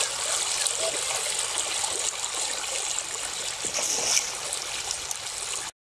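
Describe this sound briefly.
Muddy rain runoff rushing along a sandy desert wadi bed, a steady churning rush of water.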